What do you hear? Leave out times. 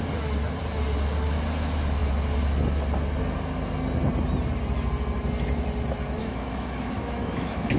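Heavy diesel engine of earthmoving machinery running steadily, with a low rumble.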